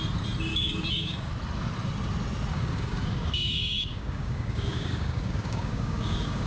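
Busy road traffic with a steady low rumble, cut through by several short vehicle horn toots; the loudest, longest honk comes about three seconds in.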